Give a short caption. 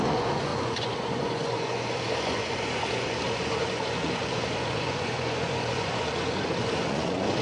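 Rally car engines idling steadily.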